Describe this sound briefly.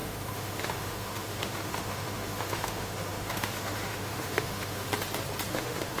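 Pot of goat stew simmering on the stove, with many small pops and crackles scattered over a steady bubbling hiss, while dry basmati rice is poured in by hand.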